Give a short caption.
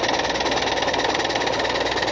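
Single-cylinder live-steam model traction engine (Maxitrak 1-inch scale Case 80 hp) running under load as it hauls a seated man on a trolley, with a steady, fast-merging steam exhaust and hiss.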